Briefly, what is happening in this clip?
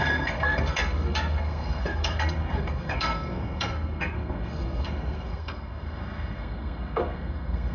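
Ceramic and glass mugs clinking and knocking on a wooden mug tree as it is set on a shelf.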